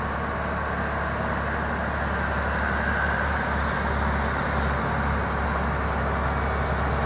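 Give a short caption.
Road traffic on a steep hill: a steady diesel engine drone.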